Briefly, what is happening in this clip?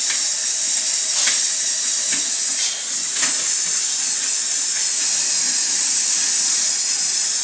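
Hydraulic system of a radio-controlled MAGOM HRC MG 1.6 model hydraulic excavator running with a steady high hiss as the boom, arm and bucket are worked.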